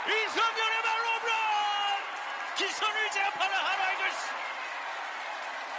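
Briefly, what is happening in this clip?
A broadcast baseball commentator shouting a long, drawn-out home run call over stadium crowd noise.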